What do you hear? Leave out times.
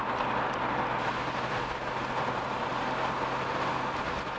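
Road and engine noise from inside a moving car's cabin: a steady rush of tyres and wind over a low engine hum, with a few light knocks and rattles.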